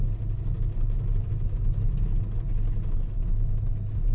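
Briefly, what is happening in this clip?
Crawler dozer's diesel engine running steadily as the machine travels, a loud low drone heard from inside the cab.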